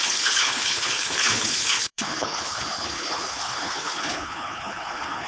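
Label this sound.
hiss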